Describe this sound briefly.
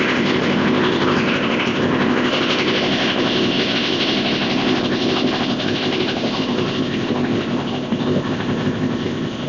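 NG/G16 Garratt narrow-gauge steam locomotive working a freight train past.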